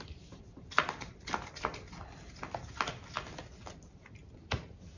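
Trading cards being shuffled and handled by hand: a run of soft, irregular clicks and flicks, the sharpest about a second in.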